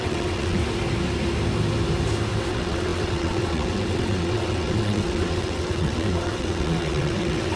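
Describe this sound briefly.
Steady machine hum with a constant low tone, like a fan or air-conditioning unit running.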